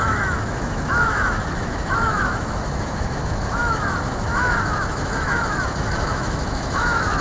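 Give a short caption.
Electric ornithopter in flight.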